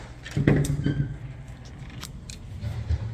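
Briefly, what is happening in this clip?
A front door being unlocked and opened.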